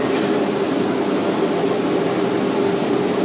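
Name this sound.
spray gun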